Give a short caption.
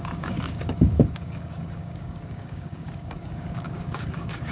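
A king salmon being handled and filleted on a boat's cleaning table.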